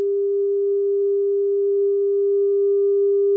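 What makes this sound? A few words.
cassette deck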